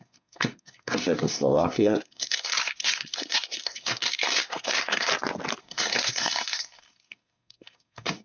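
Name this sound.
foil wrapper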